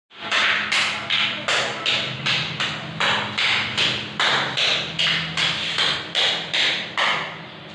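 An even run of sharp percussive hits, about two and a half a second, each dying away quickly, over a low steady hum.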